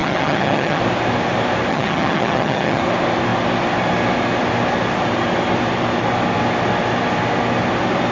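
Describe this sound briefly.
Industrial compressor running steadily: an even mechanical hum with a few steady low tones under a constant hiss.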